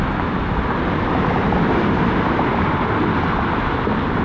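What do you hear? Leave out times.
Jet airliner engines at taxi power, a steady even noise with no distinct events.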